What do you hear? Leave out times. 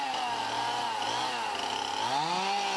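Two-stroke chainsaw revved again and again.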